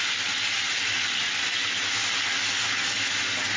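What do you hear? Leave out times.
Onion paste frying in hot ghee and oil with whole spices, a steady sizzle with small swells.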